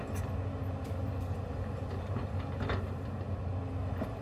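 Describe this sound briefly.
Hyundai crawler excavator's diesel engine running steadily under working load.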